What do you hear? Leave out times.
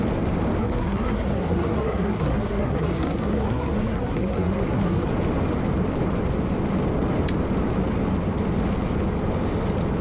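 Steady in-cab drone of a MAN TGX semi-truck cruising on the motorway: engine, tyre and wind noise, mostly low-pitched.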